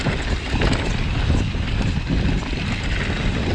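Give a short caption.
Wind buffeting an action camera's microphone while a mountain bike rides fast downhill, with tyres rolling over dirt and loose stones and the bike knocking and rattling over bumps.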